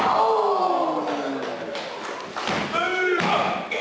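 A wrestler's body slammed onto the ring mat: one heavy thud right at the start. Spectators then shout and call out.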